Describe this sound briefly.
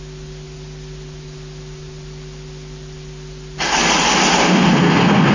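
Steady electrical hum with a few low held tones.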